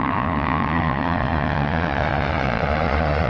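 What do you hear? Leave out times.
Airbus A350-900 airliner's Rolls-Royce Trent XWB turbofans as it comes in to land.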